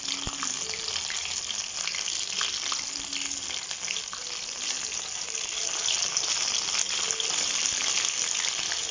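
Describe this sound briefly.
Breaded chicken pieces deep-frying in hot oil: a steady, dense sizzle with many fine crackling pops.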